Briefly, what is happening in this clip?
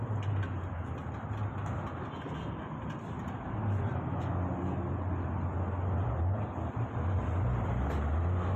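Vehicle engines running.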